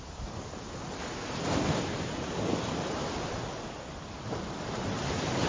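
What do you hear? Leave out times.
Sea waves breaking against rocks.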